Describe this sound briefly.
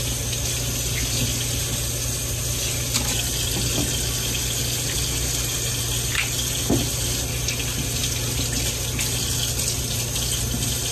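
Sink tap running steadily onto hair that is being washed under it.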